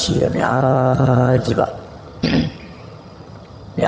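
A man's voice: a few quick syllables, then one long drawn-out syllable held at a steady pitch for about a second before it falls away. A short breathy hiss follows about two and a half seconds in, then a pause.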